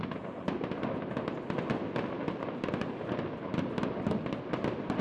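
Fireworks going off in a dense, continuous barrage of bangs and crackles, several reports a second with no break.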